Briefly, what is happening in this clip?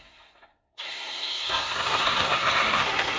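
Old Craftsman electric jigsaw sawing a pine tongue-and-groove board. The motor runs in a short burst and stops. After a brief pause it starts again, spins up with a rising whine, and saws steadily through the wood, growing louder as the blade bites.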